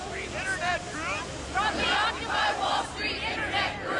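A crowd shouting a speaker's words back in unison, phrase by phrase: a "people's mic" call-and-response, many voices slightly out of step with one another.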